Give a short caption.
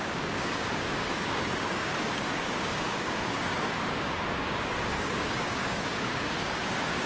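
Steady rush of surf washing up a sandy beach, mixed with wind.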